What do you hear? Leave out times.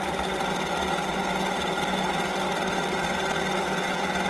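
An engine idling steadily, an even running sound without change in speed.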